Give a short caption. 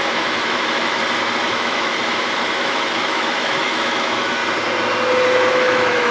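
Milling machine spindle running steadily as a number 8 drill bit drills through a cast aluminium part.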